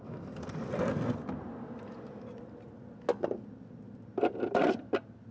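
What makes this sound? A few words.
toy bins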